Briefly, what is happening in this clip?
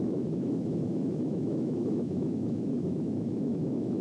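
Low, steady rumble of a large explosion, an even roar with no pitch to it.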